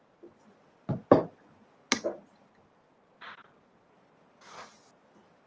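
A video-call audio line on which the remote speaker's voice has dropped out: only a few sharp clicks and knocks, about one to two seconds in, and two brief hissy bursts later, over an otherwise quiet line.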